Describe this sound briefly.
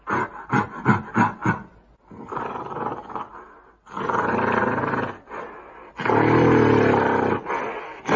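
Deep animal roars and growls, called again and again.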